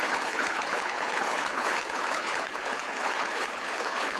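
Large audience applauding: dense, steady clapping.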